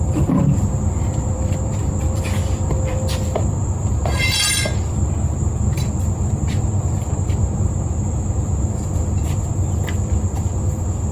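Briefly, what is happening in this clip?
Insects trilling steadily in one high-pitched tone over a low background rumble.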